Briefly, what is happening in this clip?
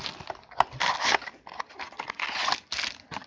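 Packaging of 2014 Topps Triple Threads baseball card boxes being torn open by hand to free the packs: irregular tearing and crinkling of wrapper and cardboard with many sharp clicks.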